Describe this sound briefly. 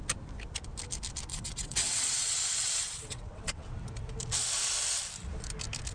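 Milwaukee cordless electric ratchet spinning out bolts in about four short runs of motor whir, with stretches of rapid ratchet clicking in between.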